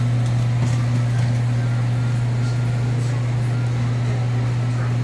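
A steady low hum runs throughout, with a single sharp click about a third of half a second in.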